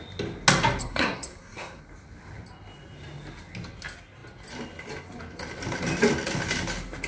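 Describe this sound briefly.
Light metallic clicks and clinks with fabric rustling as cloth is handled and positioned under a sewing machine's presser foot.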